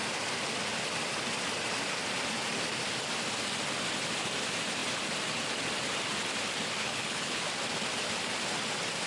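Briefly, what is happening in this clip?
Mountain stream water rushing and splashing over boulders in a small cascade, heard from close up as a steady, even rush.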